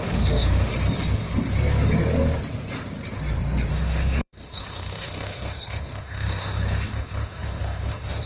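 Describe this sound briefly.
Engine-like running sound of a toy tractor, uneven.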